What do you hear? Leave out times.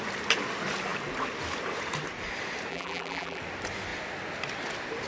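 Shallow Virgin River rushing over stones, with wading splashes and occasional sharp knocks.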